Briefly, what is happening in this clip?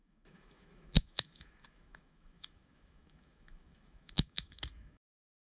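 Lever-type nail clipper snapping through long, overgrown nails.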